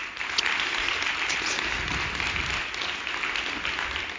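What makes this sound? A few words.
applause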